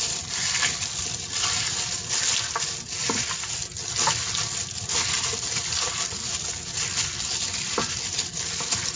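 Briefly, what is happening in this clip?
Raw chicken wings being mixed by hand with seasoning in a glass baking dish, through a thin disposable plastic glove: continuous wet squishing of the meat and crinkling of the glove, over a steady high hiss.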